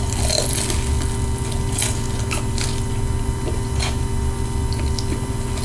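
A person biting into and chewing a baked cheese pepperoni bite, with a few short crunches scattered through the chewing, over a low steady hum.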